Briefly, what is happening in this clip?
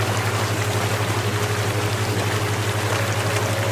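Steady running water, like a flowing stream, over a constant low hum, with faint held notes that change now and then.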